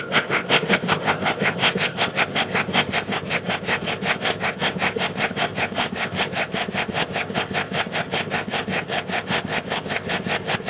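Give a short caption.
Small petrol engine running steadily, belt-driving a flywheel chaff cutter (toka) that chops green fodder with a fast, even rhythm.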